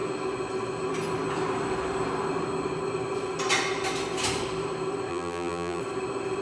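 Weber CCS 302 UB industrial meat slicer running, a steady mechanical hum with a held tone. Two brief sharp noises come about three and a half and four and a half seconds in.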